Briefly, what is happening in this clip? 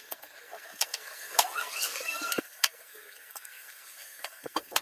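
Scattered metal clicks and knocks from jacking up the front of a pickup and setting it on jack stands.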